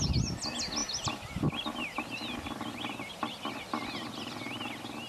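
Small songbirds chirping and singing, with many short, quick, high notes, over a faint low hum and a couple of brief low rumbles in the first half.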